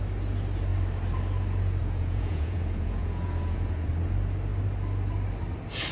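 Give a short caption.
A steady low rumble.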